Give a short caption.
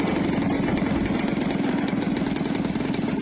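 Red Aero MXS-R model aerobatic plane's 50cc two-stroke gasoline engine running steadily at low throttle while the plane taxis on its wheels, a rapid even putter.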